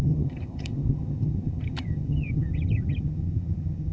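Wind buffeting the microphone in uneven gusts, strongest right at the start. A bird gives a short run of quick, sliding chirps a little past halfway.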